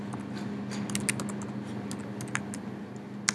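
Computer keyboard typing: a run of light key clicks as a short command is keyed in, ending with a sharper single keystroke near the end, over a steady low hum.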